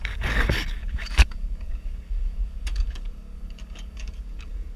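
Light clicks and rattles of bowfishing gear being handled on the boat, with a sharp knock just over a second in after a short rush of noise, over the steady hum of the boat's motor.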